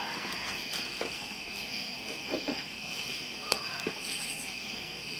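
Crickets chirping steadily in a night-time chorus, with a few faint knocks.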